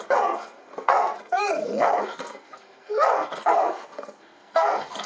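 Bullmastiff barking at deer on the TV in short, loud barks, about eight of them in groups. About one and a half seconds in, one bark bends into a rising-and-falling yelp.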